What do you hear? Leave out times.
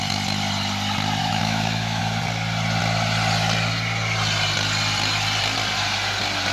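Eicher 480 tractor's diesel engine running steadily under load as it pulls a rotavator through wet paddy-field mud, its note shifting slightly now and then.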